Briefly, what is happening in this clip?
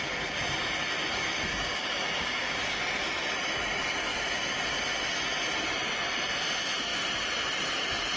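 Express Cat. No. 4600 hot air gun running steadily, blowing a constant rush of air with a high whine in it as it heats a heat-shrinkable sleeve.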